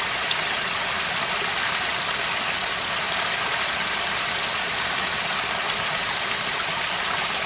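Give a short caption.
Steady rush of water from a small waterfall cascading over rock into a pool.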